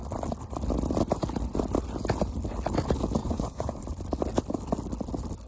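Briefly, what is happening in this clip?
A scooter's small hard wheels rolling fast over rough, patched asphalt: a continuous rumbling rattle full of small clicks and knocks, with wind buffeting the microphone.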